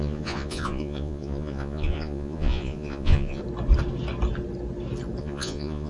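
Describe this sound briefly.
Close-miked biting and chewing of a soft street taco, with many small mouth clicks.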